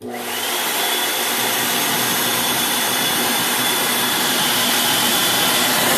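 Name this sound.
hand dryer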